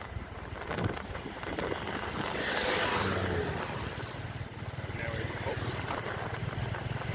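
A small vehicle engine running steadily at road speed, heard from aboard, under the rumble of tyres on a rough dirt road. There is a sharp knock about half a second in, and the noise swells louder around two and a half seconds in.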